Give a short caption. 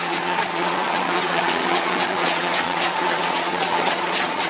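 Twin-shaft shredder's toothed cutters tearing apart a rubber tyre: a steady machine drone with continuous rapid crunching.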